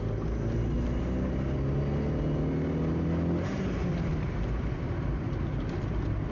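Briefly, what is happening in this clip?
Renault 19's transplanted Mégane RS 2.0-litre turbocharged four-cylinder (F4R 774), heard inside the cabin, accelerating hard from a standing start.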